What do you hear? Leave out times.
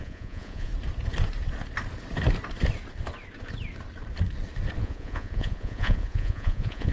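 Gearless bicycle being ridden over a rough dirt track: the frame and parts rattle and knock irregularly over a steady low rumble of the ride.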